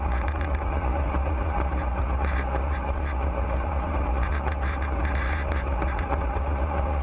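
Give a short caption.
Junior dragster's single-cylinder engine running steadily at low speed, heard close up from on board the car.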